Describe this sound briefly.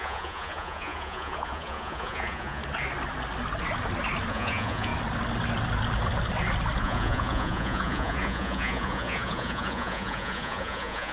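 Shallow stream trickling and gurgling through reeds, with short high calls scattered throughout.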